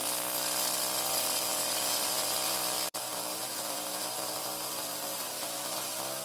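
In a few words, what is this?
chainsaw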